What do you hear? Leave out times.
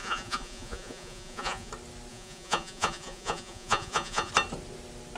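Screwdriver blade scraping rust off the mounting surfaces of a brake caliper bridge. The strokes are short and quiet.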